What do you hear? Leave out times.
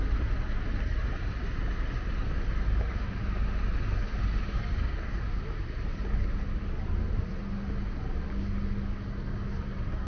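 Street traffic ambience.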